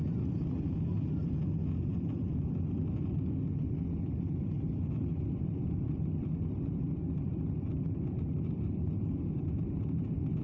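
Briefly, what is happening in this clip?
Boeing 777's jet engines running at takeoff thrust, heard inside the cabin as a loud, steady, low-heavy roar through the takeoff run and climb-out.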